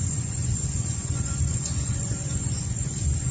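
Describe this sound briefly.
Steady, high-pitched insect chorus droning without a break, over a low steady rumble.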